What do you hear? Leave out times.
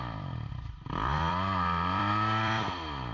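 Dirt bike engines idling, with one revved hard in surges.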